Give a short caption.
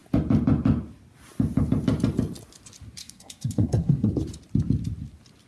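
Small dog's paws pattering and scrabbling on a hardwood floor in four quick bursts of rapid taps as it runs about in play.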